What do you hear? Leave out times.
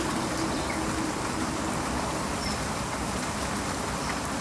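Steady light rain falling on garden foliage.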